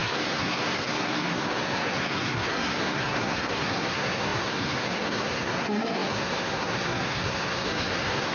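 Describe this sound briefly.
Steady, even hiss of water.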